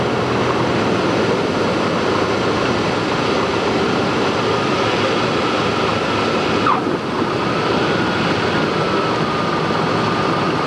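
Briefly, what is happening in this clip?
Cockpit noise of a Cessna 150L landing: the Continental O-200 four-cylinder engine and propeller running steadily under a haze of airflow noise.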